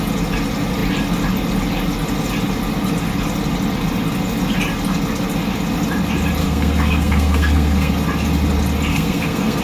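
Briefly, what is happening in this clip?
Steady running water from fish-tank filtration, with faint scattered drip-like ticks.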